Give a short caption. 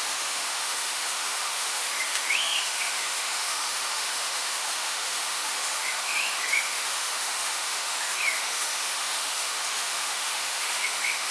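Rain falling steadily.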